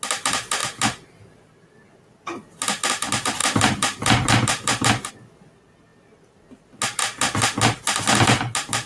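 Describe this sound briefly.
Paintbrush worked briskly in oil paint on a palette, mixing a colour: quick runs of small clicks and taps as the brush scrubs and knocks against the palette, in four bursts with short pauses between them.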